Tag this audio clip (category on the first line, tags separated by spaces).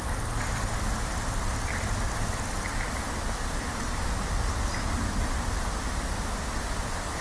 Soundscapes > Nature
nature field-recording natural-soundscape alice-holt-forest raspberry-pi soundscape phenological-recording meadow